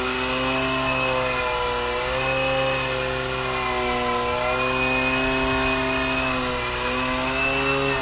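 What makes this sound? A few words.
RC helicopter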